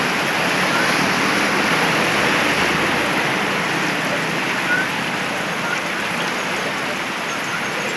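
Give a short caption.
Heavy rain falling steadily, with water streaming off a roof edge.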